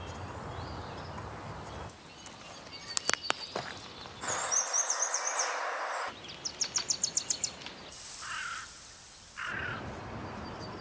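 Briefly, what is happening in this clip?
Woodland birdsong: high chirps and trills over a steady background hiss, in short segments that change abruptly from one to the next.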